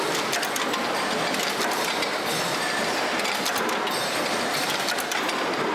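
Loud, steady clatter of a shop full of flywheel-driven mechanical punch presses stamping sheet-metal parts, with many irregular metallic clanks of the strokes over a continuous machine din.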